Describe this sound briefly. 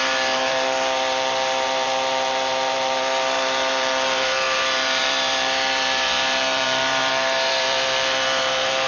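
Mercury outboard engine running at steady high revs under load on a dynamometer.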